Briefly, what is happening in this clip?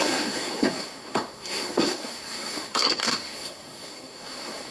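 Light handling noises in a workshop: scattered clicks, taps and rustles of small objects being picked up and set down.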